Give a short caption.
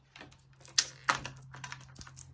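Plastic toy accessories being handled and pulled out of their plastic packaging: a run of light, irregular clicks and crinkles, over a low steady hum.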